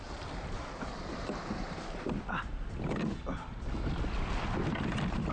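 Wind buffeting the microphone and water moving against a kayak hull, with a few short knocks and clicks from handling the rod and reel while fighting a fish.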